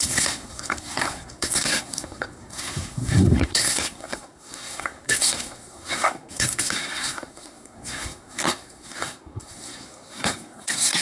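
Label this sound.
spoon and bowl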